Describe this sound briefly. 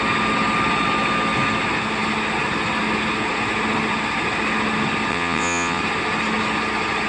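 A Lovol backhoe loader's diesel engine running steadily at an even speed, with a thin high whine that comes and goes.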